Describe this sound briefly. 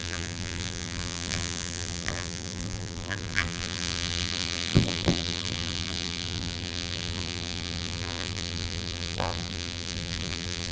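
Melted butter and beef drippings sizzling steadily in an electric skillet.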